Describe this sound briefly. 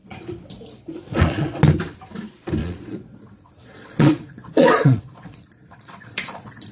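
Water splashing and sloshing amid irregular knocks and clatter.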